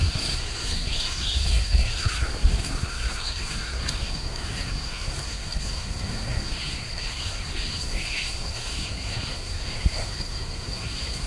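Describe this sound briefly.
Steady high-pitched insect drone, with a low rumble on the microphone, scattered small clicks and a few short chirps.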